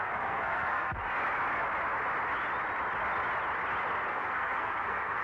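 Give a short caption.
A studio audience applauding steadily, heard through a thin, old radio broadcast recording.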